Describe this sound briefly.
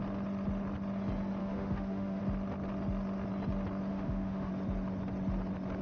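Honda CB190R's single-cylinder engine running at a steady cruise.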